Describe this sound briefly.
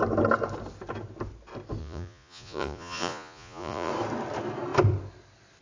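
Blum Space Step plinth drawer being handled.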